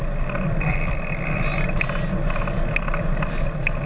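Wind rushing over the microphone of a chest-mounted camera on a moving bicycle, a steady low rumble, with light ticks about twice a second.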